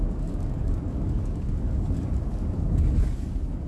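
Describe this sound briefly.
Road noise heard from inside a moving car on a wet road: a steady low rumble of engine and tyres.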